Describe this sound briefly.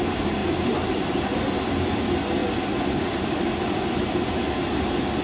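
Minced meat frying in a pan on the stovetop, under a steady low hum and rushing noise.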